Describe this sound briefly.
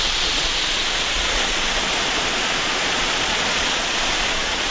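Steady rushing of a waterfall pouring into a rock pool, an even roar of falling water.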